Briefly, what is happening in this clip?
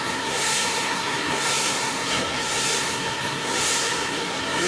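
Schiwa industrial slicing and conveyor line running steadily.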